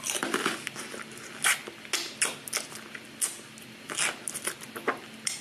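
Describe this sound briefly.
Crackers spread with cream cheese being bitten and chewed.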